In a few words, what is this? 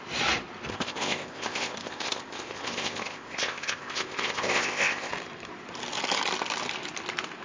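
plastic bags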